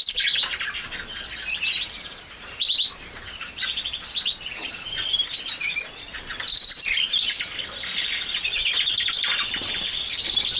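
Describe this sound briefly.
Caged red-factor canaries singing.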